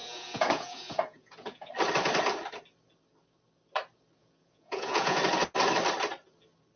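Electric domestic sewing machine stitching fabric in short runs of about a second each, stopping and starting four times, with a brief quick burst near the middle.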